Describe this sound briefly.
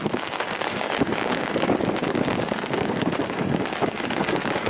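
Torrential rain hitting an umbrella held over the microphone, a dense, steady crackle of drops.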